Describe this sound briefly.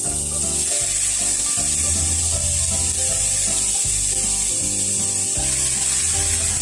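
Grated green papaya sizzling in a hot pot over sautéed onion, garlic and ginger.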